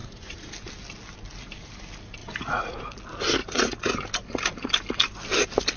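Close-miked wet eating sounds: sucking, smacking and chewing as meat is gnawed off a spicy sheep's head held in both hands. It is fairly quiet at first, and from about two and a half seconds in comes a quick run of wet clicks and smacks.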